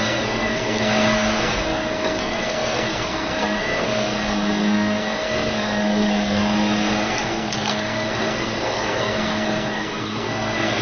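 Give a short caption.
Vacuum cleaner running steadily: a motor whine on a few fixed pitches over a rushing hiss, with scattered crackles and clicks.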